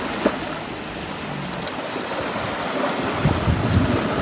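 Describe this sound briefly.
Small sea waves washing against shoreline rocks, a steady rushing noise.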